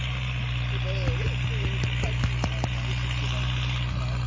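Massey Ferguson tractor's diesel engine running steadily, with a few light clicks in the middle and faint voices.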